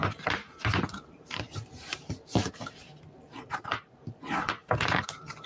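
Scored cardstock being folded and creased with a bone folder on a tabletop: irregular sharp taps and brief paper rustles, about ten in all.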